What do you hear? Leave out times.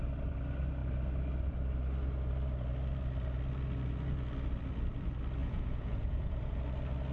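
TerraGator 3244 self-propelled slurry tanker's diesel engine running steadily under load as it drives across the field injecting slurry.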